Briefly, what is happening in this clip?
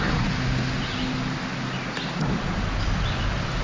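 Steady rushing noise of the creek.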